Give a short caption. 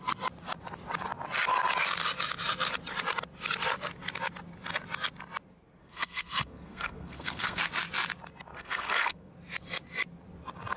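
Plastic toy knife sawing and scraping through velcro-joined plastic toy fruit on a plastic cutting board. It comes in repeated clusters of short rasping strokes with brief pauses, as the pieces are worked apart and handled.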